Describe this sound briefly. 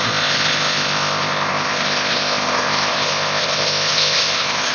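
1959 John Deere 95 combine running steadily while harvesting wheat: a constant engine hum under a dense rushing noise from the threshing works and blowing chaff, swelling louder a few times.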